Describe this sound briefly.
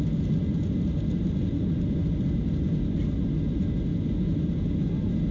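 Cabin noise of a jet airliner rolling along the runway: a steady, loud low rumble with a faint steady engine whine on top.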